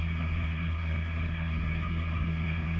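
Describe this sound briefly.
Single-engine light aircraft's piston engine and propeller droning steadily in flight, heard inside the cockpit.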